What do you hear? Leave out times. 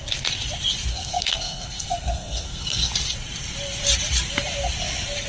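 Cauliflower being cut into florets on a boti, a floor-mounted curved blade: sparse, crisp snaps of stalks breaking and being sliced, at irregular intervals.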